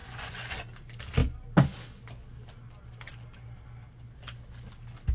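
Cardboard vending box being torn open by hand, with rustling and crinkling as it is handled, and two sharp knocks about one and one and a half seconds in.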